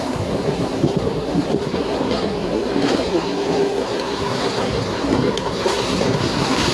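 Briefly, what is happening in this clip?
Wind buffeting the microphone over water rushing and splashing along the hull of a sailing yacht under way, with short irregular gusts.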